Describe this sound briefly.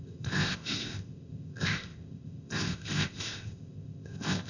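Kitchen knife cutting through a peeled onion onto a wooden cutting board.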